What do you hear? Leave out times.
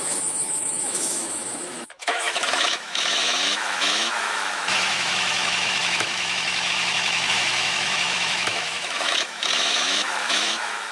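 Engine sound of a miniature model tractor running and revving, across several short clips cut together.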